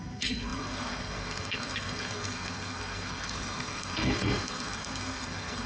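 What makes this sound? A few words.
frying meat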